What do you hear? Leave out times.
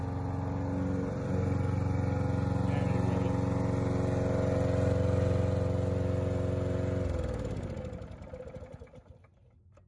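Small gasoline engine of a remote-controlled Murray walk-behind lawn mower running steadily as the mower drives across the grass.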